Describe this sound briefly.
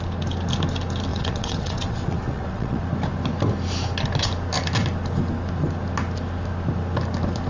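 Screwdriver driving small screws into a plastic switch box cover: scattered clicks and scrapes of the driver tip and screws, over a steady low hum.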